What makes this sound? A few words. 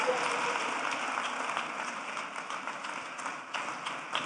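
applause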